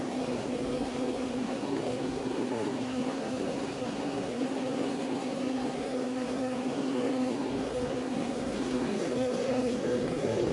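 Mini rice mill machine running steadily, its motor giving a constant hum under an even rushing noise as milled rice streams out of the discharge chute.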